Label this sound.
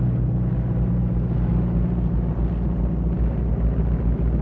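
aircraft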